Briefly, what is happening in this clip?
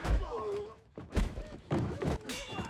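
A tense hush with a faint click.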